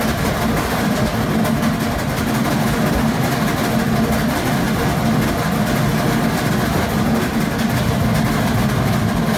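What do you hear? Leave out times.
Hurricane-force wind roaring steadily, with a low hum and a howling tone running through it, heard at a closed double door.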